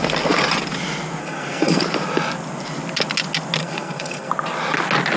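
Loose plastic Lego pieces clattering as they are rummaged through: a scatter of light, separate clicks, the loudest about one and a half seconds in and near the end.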